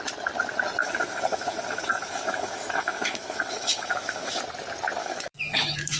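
Pot of cowpeas at a rolling boil, faint bubbling and popping. A short clatter comes about five and a half seconds in.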